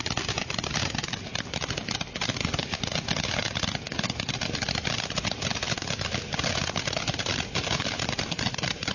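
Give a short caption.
Joy Fireworks JYF101 Four Seasons fountain firework spraying sparks with a loud, dense hiss and crackling.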